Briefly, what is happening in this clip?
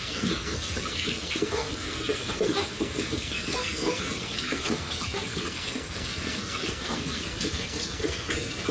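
A group of pigs feeding together: a constant jumble of chewing and slurping with short grunts mixed in.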